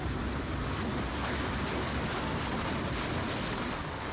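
Sea surf breaking and washing around concrete tetrapod blocks of a breakwater, with a wave surging in louder about halfway through. Wind buffets the microphone.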